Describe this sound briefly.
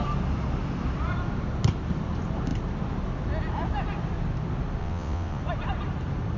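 Players' scattered calls and shouts across a small-sided football pitch over a steady low background rumble.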